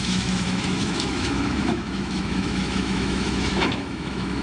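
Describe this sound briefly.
Kobelco SK200 hydraulic excavator's diesel engine running steadily under load as it digs a bucket of gravel and swings.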